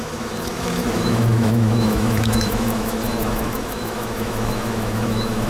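A swarm of bees buzzing steadily around tree sap, the hum swelling about one and a half seconds in, with one sharp click about midway.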